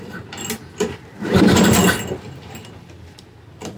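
A Toro self-propelled lawnmower pull-started: one hard pull about one and a half seconds in, the engine turning over for under a second without catching, with a few small clicks before it. The owner suspects the engine is flooded.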